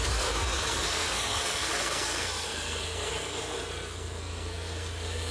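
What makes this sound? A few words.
tractor engine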